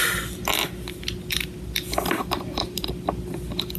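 Irregular sharp clicks and short rustles of hard plastic Lego pieces being handled by hand, with a brief rustle at the start and another just under a second in.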